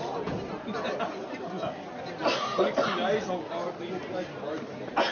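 Indistinct chatter of people talking near the microphone, overlapping, with a couple of sharper, louder bursts about two and a half seconds in and near the end.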